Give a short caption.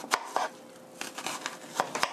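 Chef's knife cutting into a halved onion on a plastic cutting board, scoring it: crisp cuts with irregular sharp knocks of the blade on the board.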